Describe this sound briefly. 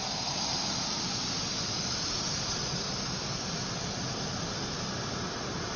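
F-16 fighter jet engines at takeoff power. First comes a high whine and hiss that slowly fades as one jet climbs away.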